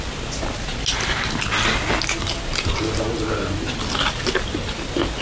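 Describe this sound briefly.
Corn on the cob being bitten and chewed close to the microphone.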